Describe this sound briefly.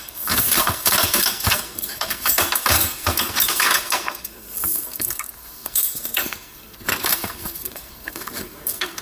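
Rapid clicking and clattering of a grain rescue tube's plastic panels and metal latches being loosened and handled, with knocks against the panels.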